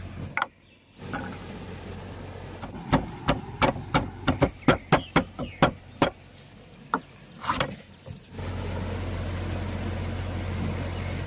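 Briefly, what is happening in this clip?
Wooden pestle pounding in a wooden mortar.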